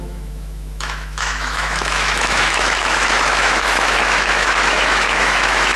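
Audience applause that breaks out about a second in, after the orchestra's final chord has died away, and swells to steady clapping.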